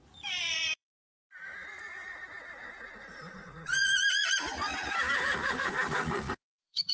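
Horse whinnying: a loud quavering call about halfway through, trailing into a rougher, noisier stretch. Just before it, near the start, a seal pup gives a short cry, and a rapid even pulsing begins right at the end.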